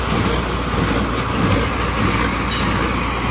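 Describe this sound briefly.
Tractor engine running steadily as it pulls a square baler picking up straw, with the clatter of the baler's pickup and working parts.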